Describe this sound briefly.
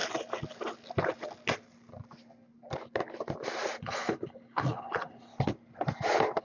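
Foil wrappers of Topps Platinum football card packs being torn open and crinkled, in stretches of rustling, with many sharp clicks and taps as packs, boxes and cards are handled. A faint steady hum runs underneath.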